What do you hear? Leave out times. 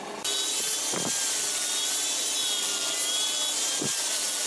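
Hand-held electric angle grinder with a sanding pad running against carved wood, its motor whine wavering as the pad bears on the workpiece.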